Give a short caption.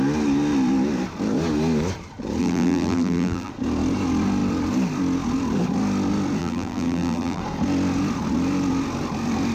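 Engine running and revving, its pitch rising and falling again and again.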